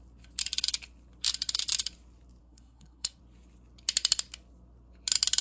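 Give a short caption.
Proto 5449-14BL half-inch drive spud ratchet with a coarse 24-tooth gear being worked back and forth, giving four short bursts of quick ratcheting clicks. Two single clicks fall between them.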